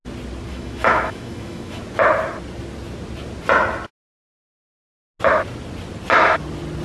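Chef's knife slicing an orange on a bamboo cutting board: sharp knocks of the blade striking the board, each ringing briefly. Three knocks come about a second apart, then after a dead-silent gap three more.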